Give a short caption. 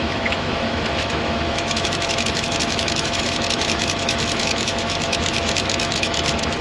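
Heavy-equipment engine running steadily with a low hum.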